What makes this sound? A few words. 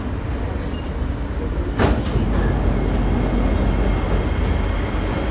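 metro train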